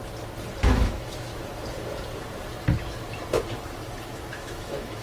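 Kitchen clatter at a sink: three short knocks, the loudest about a second in, over a low steady hum.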